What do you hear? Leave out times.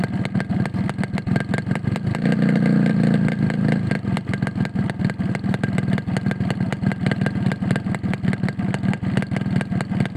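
Motorcycle engine heard close at the exhaust, idling steadily.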